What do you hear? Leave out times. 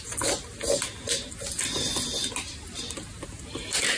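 Plastic pouch of Velveeta cheese sauce being squeezed out over a pot.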